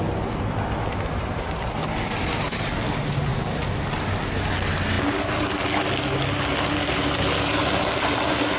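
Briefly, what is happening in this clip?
Outdoor car-park noise heard through a handheld camera's microphone while walking: an uneven low rumble of handling noise over a steady wash of vehicle sound.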